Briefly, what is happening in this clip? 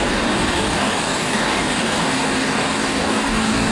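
1984 Audi 4000 race car's engine running hard, heard from inside its bare, roll-caged cabin over a loud rushing noise.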